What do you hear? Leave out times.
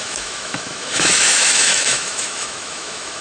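A person breathing out close to the microphone.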